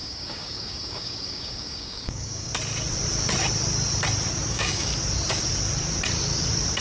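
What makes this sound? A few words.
hoe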